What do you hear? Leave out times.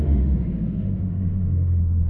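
Bass boat outboard motor running.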